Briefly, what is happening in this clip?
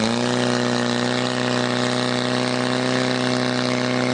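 Portable fire pump's engine running steadily at high revs while it pumps water through the hose lines to the nozzles.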